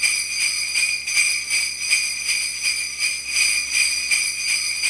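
Sleigh bells jingling, shaken in a steady rhythm of about three shakes a second.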